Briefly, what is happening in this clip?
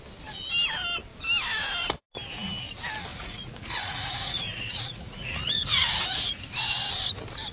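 Baby songbirds begging to be fed, giving rapid, repeated shrill chirps that sweep downward, over a steady high-pitched whine.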